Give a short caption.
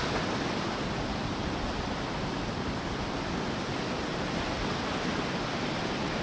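Small ocean waves lapping and washing over rocks and sand at the water's edge.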